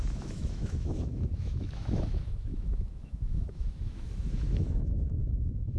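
Wind buffeting the microphone of a body-worn action camera: a loud, uneven low rumble.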